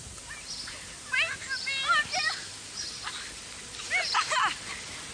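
A high-pitched human voice giving short wordless cries or calls, which grow louder near the end.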